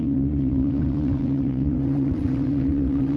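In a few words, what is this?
boat engine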